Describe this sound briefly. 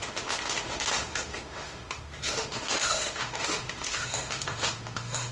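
Irregular crinkling and crunching from a plastic packet of spicy Oishi snacks being handled and the crisp snacks being eaten.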